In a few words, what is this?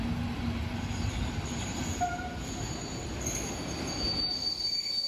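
freight train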